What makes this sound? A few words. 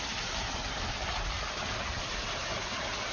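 waterfall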